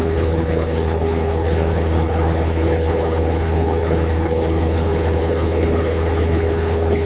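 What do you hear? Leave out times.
Cessna 172 Skyhawk's piston engine and propeller droning steadily at climb power just after takeoff, a constant low hum with a few fixed higher tones above it.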